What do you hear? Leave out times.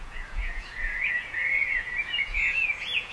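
Birdsong.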